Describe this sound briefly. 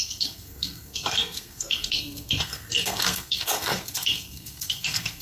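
Thin plastic sheet crinkling and rustling in irregular short crackles under hands as soft dough is pressed and folded around a filling.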